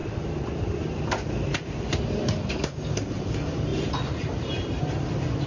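Sharp, irregular metal knocks and clinks of cooking utensils at a street-food griddle, in a quick run through the middle, over a steady low rumble.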